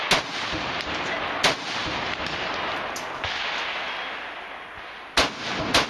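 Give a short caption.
Semi-automatic rifle shots, about two dozen.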